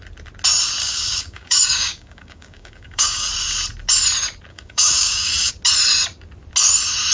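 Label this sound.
lorikeet chick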